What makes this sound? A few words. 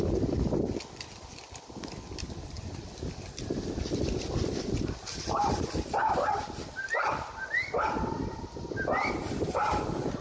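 dog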